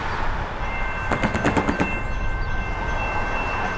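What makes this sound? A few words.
train horn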